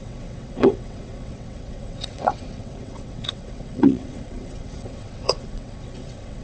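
Two sharp knocks about three seconds apart, the first half a second in, with a few lighter clicks between and after: painting tools and objects being handled and set down on a tabletop.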